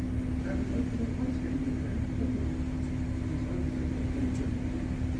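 River cruise boat's engine running steadily: a constant low rumble with a steady hum over it.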